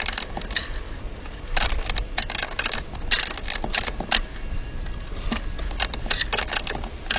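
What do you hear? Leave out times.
Wrench and metal fittings clinking as the brake lines and master cylinder are unbolted from a 1987 Corvette, in many quick, irregular metallic clicks.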